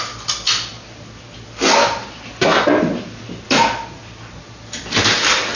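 A man's short, sharp breaths through the mouth and nose, four or five of them about a second apart, with a few small clicks at the start.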